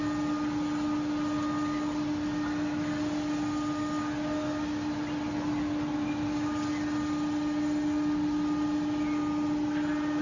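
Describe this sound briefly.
CNC router spindle running steadily while cutting grooves into a wood panel, a constant whine over the rushing noise of the dust extraction.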